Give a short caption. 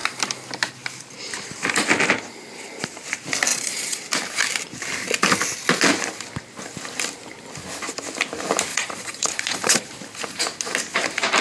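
Gift-wrapping paper crinkling and tearing in irregular bursts as a black Labrador noses, bites and pulls at a wrapped present.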